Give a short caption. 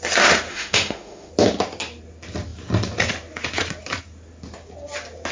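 Tarot cards being handled and dealt one by one onto a vinyl-covered table.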